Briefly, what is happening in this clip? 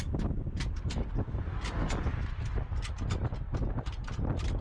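Rapid, repeated metallic clicking of a ratchet being cranked to tighten a wheel strap over a truck tyre on a tow truck's wheel-lift.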